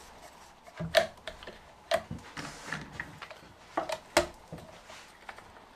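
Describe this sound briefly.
Woodworking clamps being set on a box glue-up: irregular sharp clicks and clacks of plastic corner clamps and metal bar clamps being placed and squeezed.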